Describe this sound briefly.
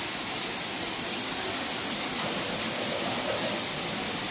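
Risense CC-690 tunnel car wash machine running: water spray and spinning brushes scrubbing a car, a steady rushing hiss.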